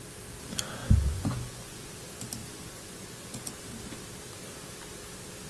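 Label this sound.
clicks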